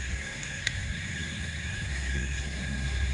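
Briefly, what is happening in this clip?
Motors of an RC model excavator running as the boom swings and the bucket lowers into dirt.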